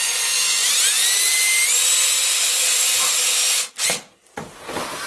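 Cordless drill driving a screw into a window-shade mounting bracket: the motor whine rises in pitch about a second in as it speeds up, holds steady, then cuts off after about four seconds. A click and a fainter, fading noise follow.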